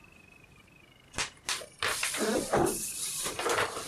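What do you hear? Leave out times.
Sheets of paper rustling and crackling as they are handled and folded.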